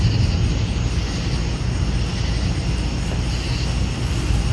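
Steady chorus of night insects chirring, over a continuous low rumble.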